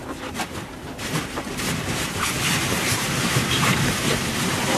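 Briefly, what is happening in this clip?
Latex balloons rustling, squeaking and knocking against each other as a person pushes in among them to hide, with small knocks throughout.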